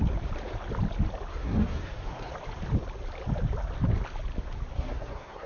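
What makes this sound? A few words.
wind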